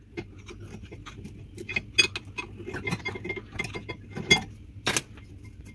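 Mazda CX-7 rear brake pads being prised out of the caliper bracket with a flat-blade screwdriver and pulled free by hand: a run of small metallic clicks and scrapes, with a few sharper clinks in the second half.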